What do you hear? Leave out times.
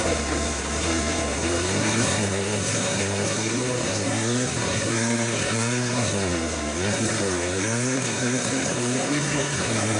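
Chainsaw on an Alaskan chainsaw mill ripping a green ash log: the engine runs under load, its pitch repeatedly dipping and recovering as the chain bites.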